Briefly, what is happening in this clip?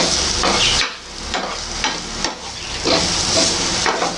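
Diced carrot, green beans, onion and red chilli sizzling in hot oil in a frying pan while a wooden spatula stirs them, with many short scrapes and taps against the pan over a steady hiss. The vegetables are being sautéed until just softened.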